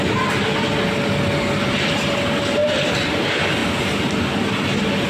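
Steady hum and room noise of a large indoor play hall, with one held tone sounding through it.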